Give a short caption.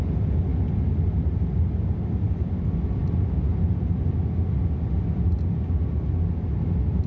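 Steady low rumble of airflow and engines inside the cabin of a Boeing 787-8 airliner in flight.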